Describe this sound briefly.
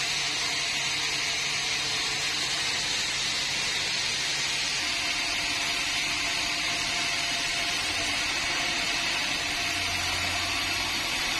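Band sawmill running steadily while its blade saws lengthwise through a meranti log.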